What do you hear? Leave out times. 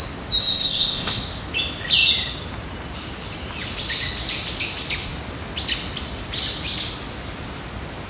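Wild songbirds singing in a forest.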